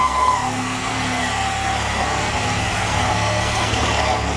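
Reciprocating saw running steadily at full speed, cutting through wooden floor boards.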